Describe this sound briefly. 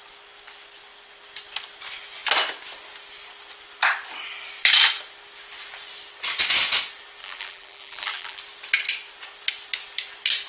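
Cutlery and dishes clinking and scraping.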